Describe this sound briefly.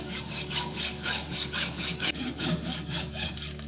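Hacksaw cutting a bicycle fork's steerer tube through a steerer saw guide held in a vice.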